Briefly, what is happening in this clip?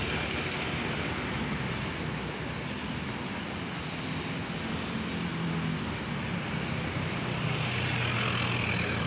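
Diesel container trucks passing on a busy road, their engines running, with general traffic and motorcycles around them.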